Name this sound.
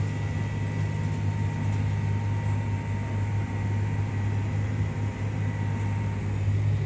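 beet harvester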